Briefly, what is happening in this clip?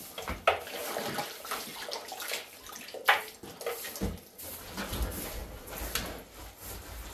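Irregular wet slaps, scrapes and knocks of gloved hands working wet mud plaster onto a wall.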